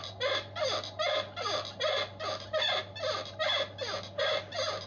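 Door hinge squeaking over and over as the door is swung, about three short squeals a second, each falling in pitch. The brass hinge is squeaking from friction, with the door loaded off-centre, which the inspector puts down to sagging floor framing in an old house.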